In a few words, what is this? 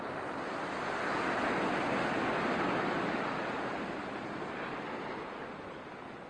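ocean waves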